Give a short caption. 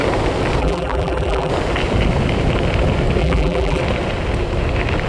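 Mountain bike rolling over a gravel trail: a steady crackle of tyres on loose gravel, with small rattles and knocks throughout.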